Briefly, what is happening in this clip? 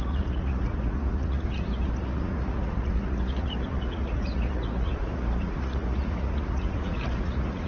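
Steady wind rumble on the microphone with water lapping against shoreline rocks, and faint scattered ticks.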